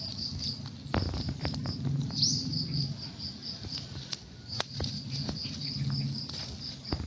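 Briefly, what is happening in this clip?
Kittens scuffling and pouncing on dry leaves and dirt, with light patter, rustles and clicks from their paws. Behind it insects chirp in a steady high rapid trill, with a few short rising chirps and a low hum underneath.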